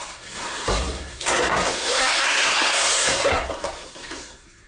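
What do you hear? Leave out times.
A stainless steel kitchen sink being unpacked: cardboard and plastic wrapping rustle and scrape.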